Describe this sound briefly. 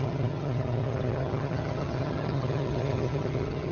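Diesel engines of a New Holland tractor and a Claas Tucano combine harvester running steadily at close range, with a deep hum.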